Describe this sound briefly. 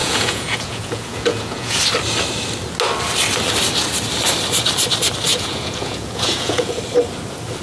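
Light, scattered clicks, taps and rubbing of small metal parts as hands work on a carburetor's linkage.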